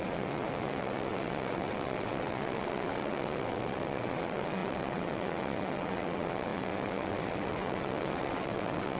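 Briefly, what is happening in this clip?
Ducati M900 Monster's air-cooled L-twin engine running steadily at road speed under heavy wind noise on the camera's microphone.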